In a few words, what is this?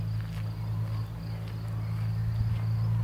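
wind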